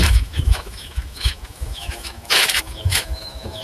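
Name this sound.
knocks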